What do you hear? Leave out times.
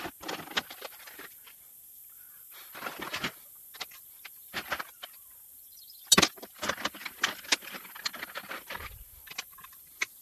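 Scattered clicks, light knocks and rustling from office-chair parts, plastic packaging and a paper instruction sheet being handled during assembly.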